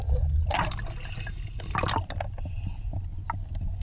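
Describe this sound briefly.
Water sloshing and bubbling around an action camera held half in and half under the water by a swimmer, heard as a heavy muffled low rumble with many sharp splashes and knocks of water against the camera throughout.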